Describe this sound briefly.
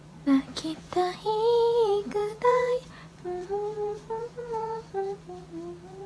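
A young woman humming a short tune with her mouth closed.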